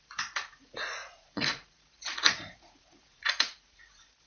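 Plastic Lego bricks clicking and clacking as pieces are picked up and pressed together, a string of faint, irregular clicks.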